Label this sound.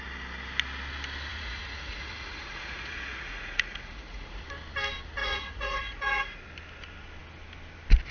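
bus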